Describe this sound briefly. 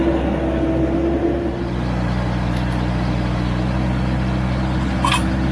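Branson 5220 tractor's diesel engine running steadily under work.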